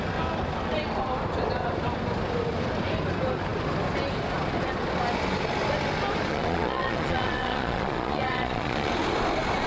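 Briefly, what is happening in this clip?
Busy city-square ambience: chatter from passers-by in the crowd over a steady rumble of traffic, with a car driving past.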